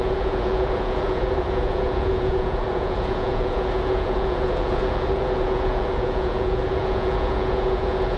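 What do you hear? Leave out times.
Steady drone of the Mega Smeralda ferry's machinery heard on the open deck: a constant low rumble with a hum of several steady tones under a rushing hiss.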